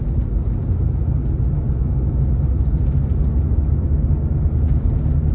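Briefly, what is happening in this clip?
Steady low rumble of engine and road noise inside a moving car's cabin.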